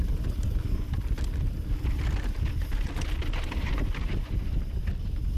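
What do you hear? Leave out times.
Mountain bike riding down a dry dirt trail: a steady low rumble of tyres and wind on the microphone, with many scattered clicks and rattles from the bike over rough ground.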